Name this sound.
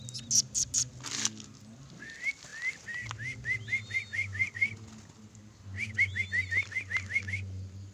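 whistle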